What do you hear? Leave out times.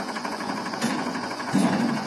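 Powertrac 434 tractor's diesel engine running steadily.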